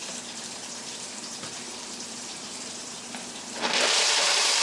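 Waring MX1200XTX blender running steadily at low speed with a steady hum, whipping egg whites. About four seconds in, a second blender starts at full power with a loud whir, grinding chocolate to a powder.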